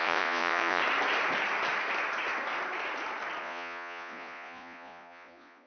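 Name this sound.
applause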